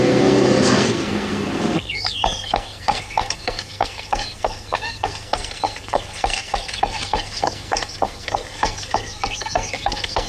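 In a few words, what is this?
horse hooves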